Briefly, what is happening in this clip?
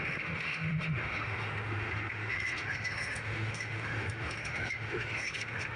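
Steady rushing noise of riding along a road in a strong wind: wind on the microphone over a moving vehicle's running noise, with a few sharp rattling knocks.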